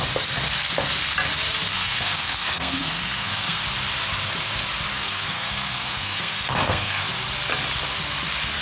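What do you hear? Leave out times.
Garlic and ground pork sizzling in oil in a metal wok while a spatula stirs and scrapes against the pan, with scattered knocks of the spatula on the metal.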